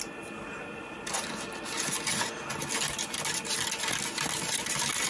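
Small plastic spoon stirring gummy-mix powder and water in a plastic candy-kit tray: faint, quick scraping and light ticks of plastic on plastic, starting about a second in.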